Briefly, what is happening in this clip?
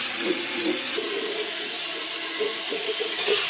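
A power tool running with a steady hissing noise.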